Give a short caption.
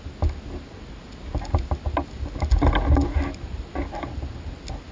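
Hiking footsteps on rock and loose gravel.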